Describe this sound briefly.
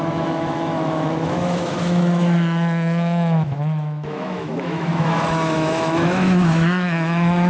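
Rally cars on a gravel stage, three in turn, their engines revving hard and falling back repeatedly through gear changes and corners.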